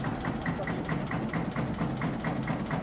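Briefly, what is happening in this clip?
Vintage Deutz tractor's diesel engine running with a fast, even knocking beat as the tractor drives slowly past close by.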